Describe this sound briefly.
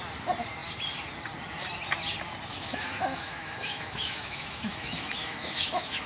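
Backyard chickens clucking amid a dense, continuous chatter of small high chirps.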